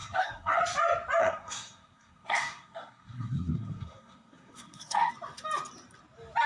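A dog barking in several bouts of short barks: a quick run near the start, then single barks and pairs later on. About three seconds in, a brief low rumble of wind hits the microphone.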